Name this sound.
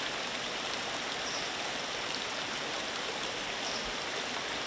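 running water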